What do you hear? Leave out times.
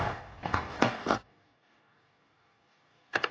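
Handling noises from a handheld garment steamer being filled. First comes a run of knocks and taps.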